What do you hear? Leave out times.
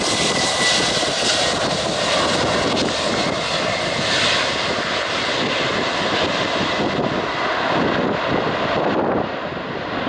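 Cargolux Boeing 747 freighter's jet engines running loud as it rolls out after touchdown on a wet runway.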